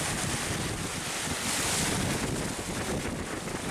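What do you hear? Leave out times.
Wind buffeting the microphone on a sailboat under sail, a loud, unsteady rumbling rush.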